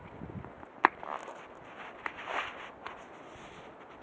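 A sharp click about a second in, followed by a few short scuffs and smaller clicks, over faint outdoor background hiss.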